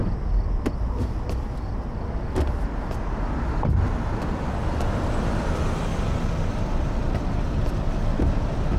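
A car engine running low and steady, with a few light clicks and one solid thump about three and a half seconds in, a car door shutting.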